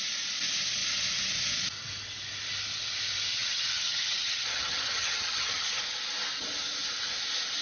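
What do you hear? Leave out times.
Food sizzling as it is stir-fried in a pan and stirred with a wooden spatula.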